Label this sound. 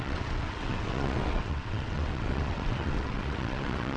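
wind noise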